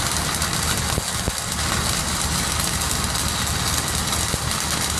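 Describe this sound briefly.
An engine running steadily at idle speed, with the fine crackle of shielded metal arc (stick) welding arcs on steel pipe over it.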